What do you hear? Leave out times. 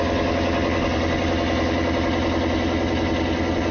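Car engine idling loudly and steadily.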